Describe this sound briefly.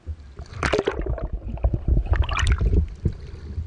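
Water splashing and gurgling as a kayaker capsizes and rolls the kayak back up, the paddle sweeping through the water.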